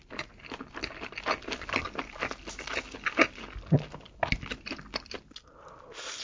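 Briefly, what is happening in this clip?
Close-miked chewing and biting of a cheeseburger: soft bun and patty, with many uneven wet smacks and crunches.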